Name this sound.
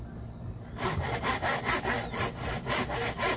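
hand saw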